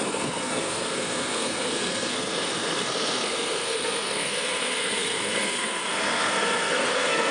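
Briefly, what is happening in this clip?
Kingtech K-180G2 turbine of a radio-controlled model jet running with a high whine over a loud rush.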